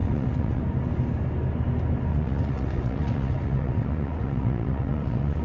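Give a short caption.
Tokyu city bus's diesel engine running at a steady low hum, heard from inside the passenger cabin.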